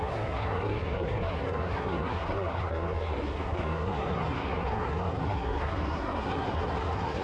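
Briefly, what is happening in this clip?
Big Thunder Mountain Railroad mine-train roller coaster running along its track, heard from aboard the train: a steady, loud rumble of the wheels with a deep low drone underneath.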